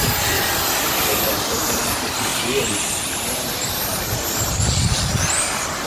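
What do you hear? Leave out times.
Electric radio-controlled touring cars with 17.5-turn brushless motors running on an asphalt track, their motors giving faint high whines that rise and fall as the cars pass.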